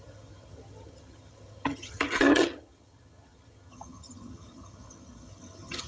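Kitchen utensils clattering against a metal wok of coconut milk: a short cluster of sharp knocks about two seconds in, and a fainter clink near the end.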